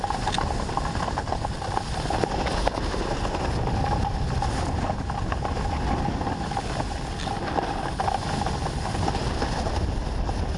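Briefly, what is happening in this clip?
Snowboard sliding and carving over fresh snow, with wind rushing over the body-mounted camera's microphone.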